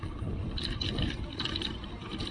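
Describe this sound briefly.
Bicycle rolling over cobblestones.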